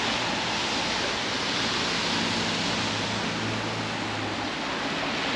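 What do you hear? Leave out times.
Street traffic on wet pavement.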